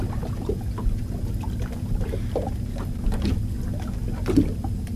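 Steady low rumble of wind and water around a small fishing boat at anchor, with a few faint knocks.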